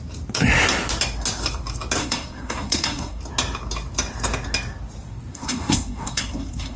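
Quick, irregular metallic clicking of a socket wrench turning a mounting bolt on an aluminium radiator guard, with one louder knock about half a second in.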